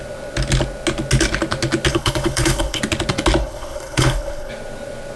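Typing on a computer keyboard: a quick run of keystrokes for about three seconds, then a single louder keystroke shortly after.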